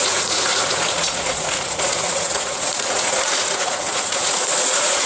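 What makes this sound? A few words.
stones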